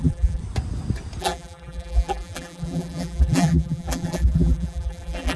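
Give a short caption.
Wood fire crackling with sharp pops.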